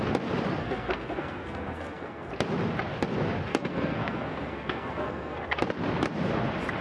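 Aerial firework shells bursting in quick succession during a big display: many sharp, irregularly spaced bangs over a continuous low rumble of further bursts and their echoes.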